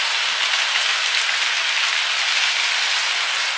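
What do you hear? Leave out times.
Hornby OO gauge model trains running on the layout.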